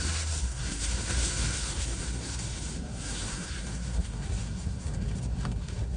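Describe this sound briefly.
Close-up eating sounds.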